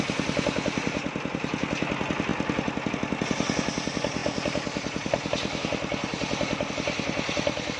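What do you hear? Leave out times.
Large engine-driven circular table saw ripping mahogany boards into planks: the engine runs steadily with a fast, even pulse while the blade cuts.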